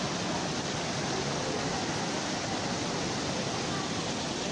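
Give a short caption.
Waterfall pouring down basalt columns: a steady, even rush of falling water.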